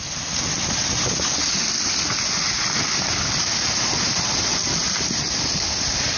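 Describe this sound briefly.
Steady crackling hiss of jammed river ice along the bank, with wind buffeting the microphone.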